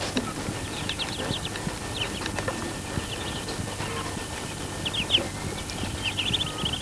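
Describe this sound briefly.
Muscovy ducklings peeping: runs of quick, high cheeps, several notes at a time, over and over.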